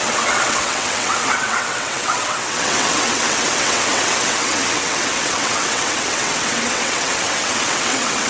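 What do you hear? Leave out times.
Water pouring from an inlet pipe into a koi tank, a steady splashing rush.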